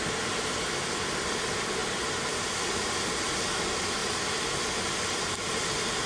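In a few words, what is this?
waterfall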